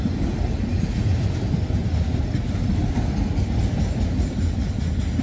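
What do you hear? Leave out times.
Freight train of empty autorack cars rolling past, a steady low rumble of wheels on rail.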